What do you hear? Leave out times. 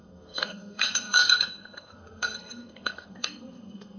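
Metal engine parts and tools clinking and ringing as the engine is put together by hand.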